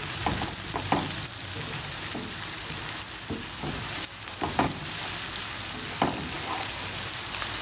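Chopped onions, cabbage, tomatoes and green chillies sizzling steadily as they are sautéed in a frying pan. A wooden spatula stirs them, with irregular scrapes and knocks against the pan.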